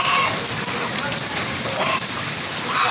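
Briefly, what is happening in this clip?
Steady rain falling on a puddle and wet ground.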